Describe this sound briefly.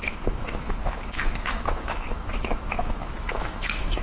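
A person chewing and biting food close to the microphone, many small wet clicks of mouthfuls of Korean blood sausage.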